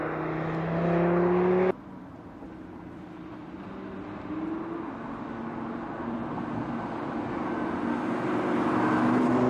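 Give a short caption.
Audi TT RS Roadster's five-cylinder engine accelerating, its pitch climbing.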